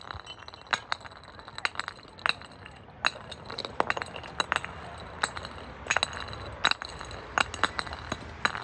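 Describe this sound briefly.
Glass clinking against glass.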